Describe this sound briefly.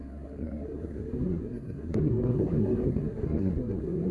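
Wind buffeting the microphone of a rider-worn camera on a moving Honda motorcycle, with the bike's engine running underneath.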